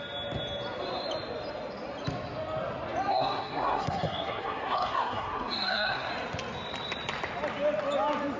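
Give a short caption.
Volleyball play on an indoor court: many short squeaks from sneakers on the hall floor, a few sharp smacks of the ball being struck, and players' voices calling, all echoing in a large sports hall.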